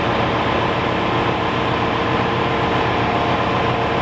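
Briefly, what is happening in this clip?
Ship's engine-room machinery running: a loud, steady drone with steady whining tones over it. The main engine is stopped for overhaul, so this is the ship's auxiliary machinery running.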